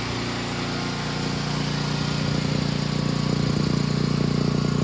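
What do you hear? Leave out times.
Small air-cooled petrol engine of a mini excavator running steadily at idle.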